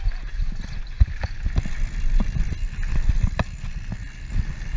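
Mountain bike rolling fast down a dirt trail: a steady low rumble with irregular knocks and rattles from the bike over bumps.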